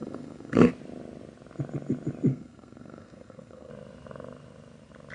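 Tabby kitten purring steadily, a low rumble held close to the microphone. A sharp knock about half a second in is the loudest sound, and a quick run of four or five soft thumps follows a second later.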